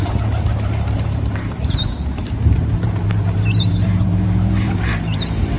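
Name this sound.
traffic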